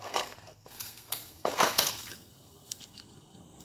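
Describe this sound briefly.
Small steel parts clinking and clicking as they are handled: a sprocket fitted onto a gear motor's shaft and a bolt with washers and a nut. The clinks come irregularly, a few louder than the rest, over a faint steady high hum.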